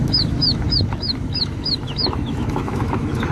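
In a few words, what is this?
chick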